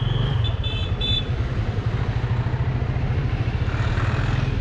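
Yamaha FZ25's single-cylinder engine running steadily at low speed, a continuous low throb.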